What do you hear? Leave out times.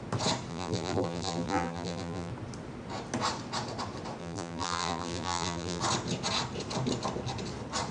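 A large copper coin scratching the coating off a paper scratch-off lottery ticket: quick rasping strokes that come in runs with short pauses between.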